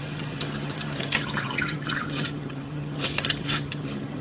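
Brine dripping and squishing as seasoned fried tofu pouches (yubu) are squeezed by hand over a stainless steel sink, in scattered short drips and crackles.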